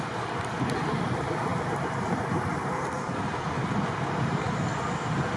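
Steady road traffic noise, a continuous wash of passing vehicles.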